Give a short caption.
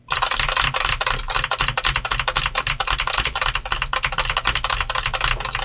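Redragon Yama K550 full-size mechanical keyboard with Redragon Purple tactile switches, an aluminum plate and ABS OEM keycaps, typed on. A few separate heavy keystrokes come first.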